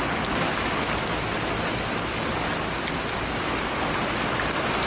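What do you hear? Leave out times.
Steady rain coming down pretty good, with scattered sharp taps of single drops.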